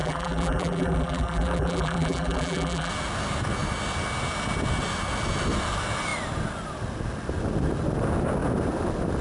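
A moored airship's onboard machinery, which the uploader takes for a compressor, runs with a steady high whine. It is run from time to time to hold the ship's attitude in the wind. About six seconds in, it shuts off and its whine falls in pitch as it spins down. Gusts of wind rumble on the microphone throughout.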